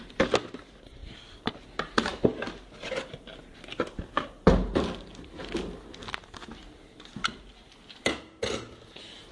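Packaging being handled: plastic wrapping crinkling and rustling with scattered clicks and knocks, and one louder knock about halfway through.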